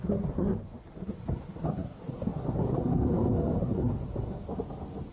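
Rumbling thunder with scattered crackles, swelling to its loudest about three and a half seconds in and then dying away.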